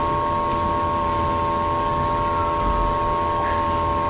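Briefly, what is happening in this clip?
A steady high-pitched hum, one unchanging tone with fainter lower hums beneath it, over a faint low rumble.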